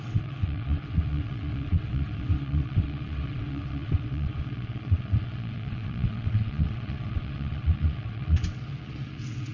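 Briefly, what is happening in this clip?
Steady low hum in the room.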